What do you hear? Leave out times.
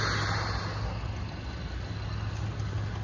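A motor vehicle engine running steadily.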